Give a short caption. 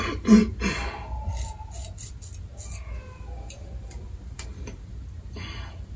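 Soft rubbing as a hand feels over freshly shaved skin to check for missed stubble.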